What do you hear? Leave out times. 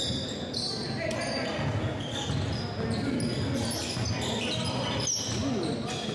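Basketball dribbling and bouncing on a hardwood gym floor during play, with indistinct shouting from players and spectators, all echoing in a large gym.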